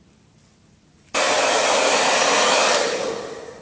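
Handheld hair dryer blowing, starting abruptly a little over a second in and running for about two seconds before dying away.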